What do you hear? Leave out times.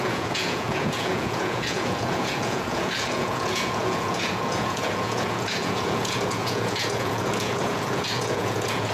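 20-year-old Upkar oil expeller running, belt-driven by an electric motor: a steady, dense mechanical clatter with many sharp cracks, over a faint steady whine.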